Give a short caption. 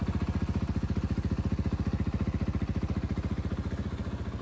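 KTM 500 EXC single-cylinder four-stroke engine idling steadily.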